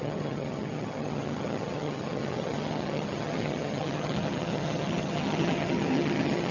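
Sea waves breaking and washing over shoreline rocks: a continuous rush of surf that swells louder about five seconds in.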